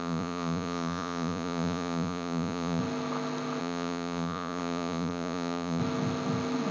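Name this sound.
electrical hum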